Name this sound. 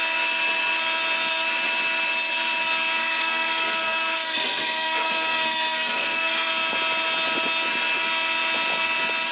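woodworking machine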